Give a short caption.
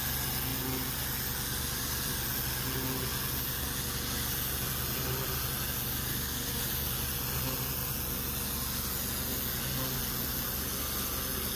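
Engine-driven pressure washer running steadily while its jet hisses against a brick wall and the concrete below it.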